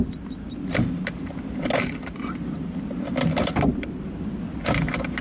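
Car ignition key turned again and again, the keys on the ring jangling and sharp clicks coming about once a second over a steady low hum. The engine does not start: the thin 125 A jumper cable cannot carry enough current from the battery to the starter.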